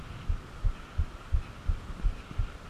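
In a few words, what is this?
footsteps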